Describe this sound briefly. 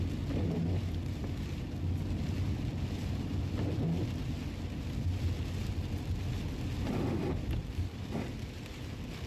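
Rain on a moving car, heard from inside the cabin: a steady patter on the glass and roof over a low road rumble.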